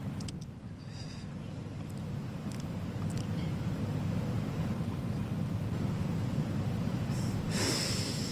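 Steady low rumbling background noise that slowly grows louder, with a few faint clicks early on and a short hiss about seven and a half seconds in.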